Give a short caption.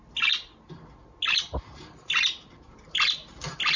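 Caged budgerigars calling.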